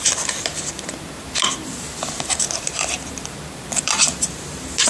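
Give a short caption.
Thick cardboard pages and flaps of a lift-the-flap board book being handled: irregular sharp clicks and taps as the stiff pages and flaps are flipped, between short rustles and scratches of fingers brushing across the pages.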